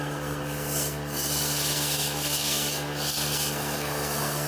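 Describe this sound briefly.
Sanding on a car's bodywork: spells of abrasive rubbing that come and go, over the steady hum of a fan.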